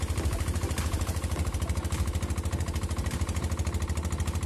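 Small boat's engine running steadily with a rapid, even chugging.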